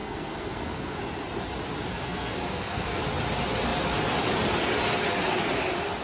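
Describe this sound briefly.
Amtrak Acela train passing close by at speed.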